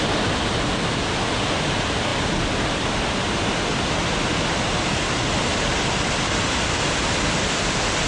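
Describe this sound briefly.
Large waterfall pouring down a rock face: a steady, even rush of falling water.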